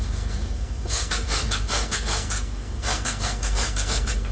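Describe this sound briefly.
Plastic trigger spray bottle spritzing water onto hair, in quick runs of short sprays with short pauses between runs.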